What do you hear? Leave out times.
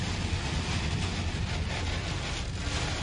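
Heavy rain pelting a car's windshield and body, mixed with tyre noise on the waterlogged road, heard from inside the moving car: a steady, even rush.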